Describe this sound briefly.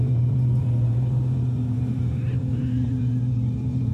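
A loud, steady low drone with a few held higher tones above it, from an amplified live sound performance using cymbals and metal bowls played through a speaker.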